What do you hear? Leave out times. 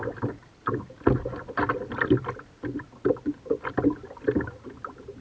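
Kayak paddling: the paddle blades dipping and splashing, with water slapping and knocking against the hull in an irregular run of short splashes and knocks.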